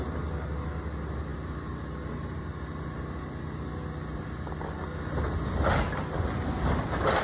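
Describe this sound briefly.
Caterpillar 323 excavator's diesel engine running steadily.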